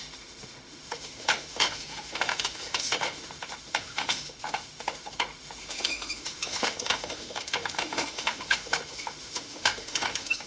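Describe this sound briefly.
A small pet rodent running inside a plastic sphere-shaped exercise wheel on a tube cage: a steady, uneven rattle of rapid plastic clicks and ticks as the wheel turns, with louder clattering bursts now and then.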